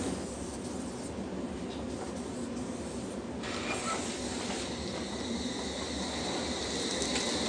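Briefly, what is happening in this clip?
Aerosol spray-paint can hissing in bursts with brief pauses as paint goes onto a train car's side.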